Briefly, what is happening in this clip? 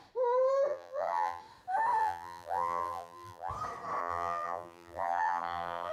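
A woman crying hard, in uneven sobbing and wailing bursts whose pitch slides and breaks.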